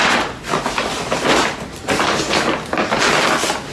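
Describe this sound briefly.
Paper shopping bags rustling and crinkling in a series of irregular bursts as they are handled and set down.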